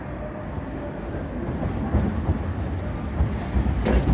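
Toyohashi Railway streetcar rolling in at low speed, its low rumble growing louder as it comes close. About four seconds in, the wheels give a few sharp clacks as they cross the track points.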